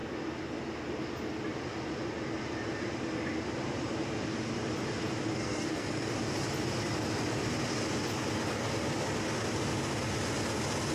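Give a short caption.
Diesel freight train running past close by.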